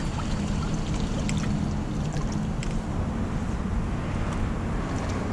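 Steady rushing of fast-flowing river water with a low rumble, and a few faint crinkles as a plastic bag is handled.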